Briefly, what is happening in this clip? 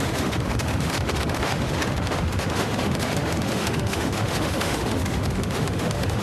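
Steady wind rushing over the microphone of a motorcycle moving at around 100 km/h, with the bike's engine and road noise running underneath.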